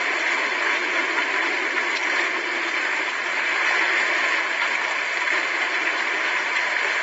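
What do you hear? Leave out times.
Steady rain falling, a dense even hiss with no thunder.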